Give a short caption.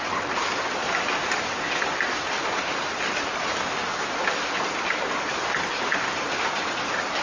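Steady rain falling, an even hiss of many drops, with a few sharper, louder drop impacts standing out now and then.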